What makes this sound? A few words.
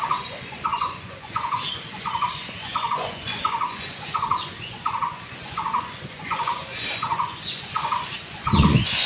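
bird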